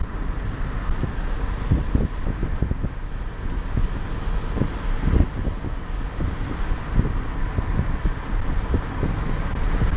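Car driving along a road: steady engine and road noise, with wind buffeting the microphone in irregular low thumps.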